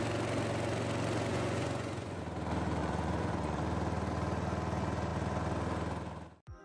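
Small boat engine running hard under the river boat, throttled back about two seconds in and running on at a slower pace, then cutting off abruptly near the end.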